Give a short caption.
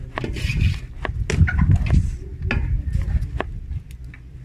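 Kitchen knife slicing a tomato on a plastic cutting board: a run of quick, uneven taps as the blade meets the board.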